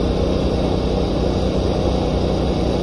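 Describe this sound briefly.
A steady low mechanical rumble and hum that holds level throughout, with no sudden events.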